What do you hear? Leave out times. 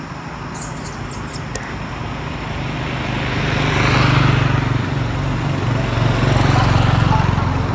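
Road traffic.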